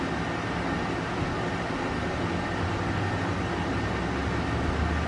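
Steady background rumble and hiss, like a ventilation unit or distant traffic, with a low hum that swells about halfway through and eases near the end.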